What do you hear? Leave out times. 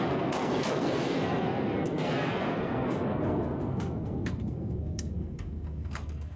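Several 5.56 mm service rifles firing in an enclosed concrete range.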